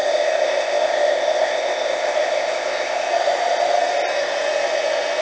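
Embossing heat gun blowing steadily, a hair-dryer-like whir, as it melts embossing powder on puzzle pieces.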